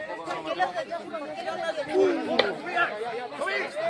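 Overlapping voices of several people talking and calling out at once, with a single sharp knock a little past halfway.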